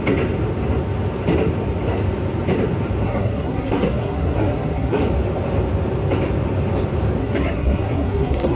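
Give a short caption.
Kintetsu Urban Liner Plus limited express running at speed, heard inside the carriage.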